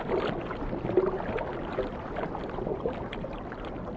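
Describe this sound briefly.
Muffled underwater water noise: a steady low rush with small gurgles and clicks scattered through it.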